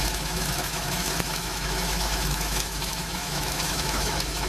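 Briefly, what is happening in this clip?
Rump steak sizzling in hot oil in a thick-based frying pan.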